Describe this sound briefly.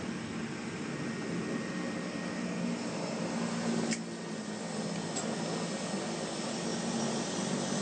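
Seaplane's propeller engine running steadily, heard from inside the cabin.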